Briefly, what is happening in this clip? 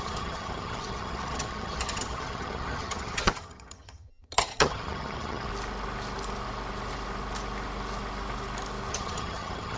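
16mm film projector running: a steady mechanical whir with a low hum and scattered clicks.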